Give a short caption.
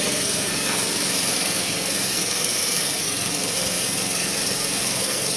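An engine idling steadily.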